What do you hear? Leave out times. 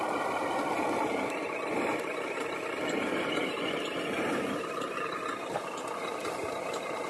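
Diesel truck engine sound running steadily, the engine note of a scale radio-controlled Mercedes-Benz log truck as it drives.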